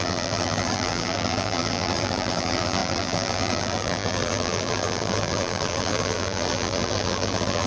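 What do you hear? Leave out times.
Mini crawler-track combine harvester running steadily as it cuts and threshes rice, its engine and machinery making a dense, even mechanical noise.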